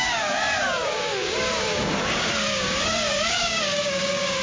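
FPV freestyle quadcopter's Xing 2206 1700Kv brushless motors spinning Ethix S4 props, a whine whose pitch rises and falls with the throttle. It dips low about one and a half seconds in as the throttle is eased off, then climbs back.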